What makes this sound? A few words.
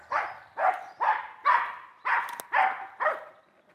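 dog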